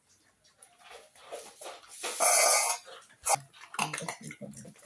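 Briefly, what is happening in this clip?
A puppy crunching dry kibble in quick bursts, eating off a tiled floor and from a stainless steel bowl.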